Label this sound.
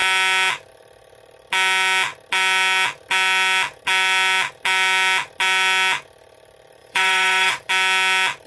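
fire alarm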